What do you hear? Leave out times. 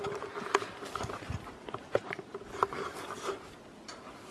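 Footsteps of people walking through bush undergrowth, uneven crunching and rustling of vegetation with scattered short clicks.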